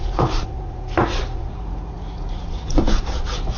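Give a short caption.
Kitchen sounds.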